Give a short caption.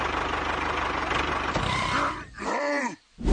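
A motor running steadily with a low hum.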